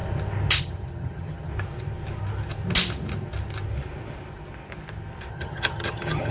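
Small ticks and scrapes of a precision screwdriver turning out the tiny screws of a smartphone's internal cover plate, with two louder sharp clicks about half a second in and again a little over two seconds later, over a steady low hum.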